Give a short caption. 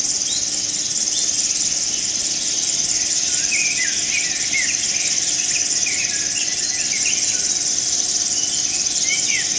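A dense, steady high-pitched chirring of meadow insects such as crickets.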